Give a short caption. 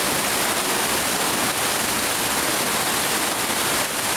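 Large waterfall heard from right at its base: a loud, steady rush of falling water crashing onto rocks, unbroken throughout.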